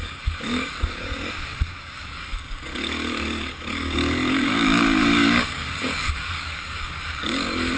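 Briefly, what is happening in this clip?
Honda motocross bike's engine heard onboard while riding, the revs climbing and dropping again and again as the throttle is opened and closed through the track's straights and turns, over a steady rushing hiss.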